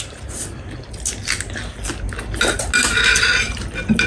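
Spoon clinking and scraping on a plate, with small clicks of eating; the loudest clink comes about three seconds in, followed by scraping.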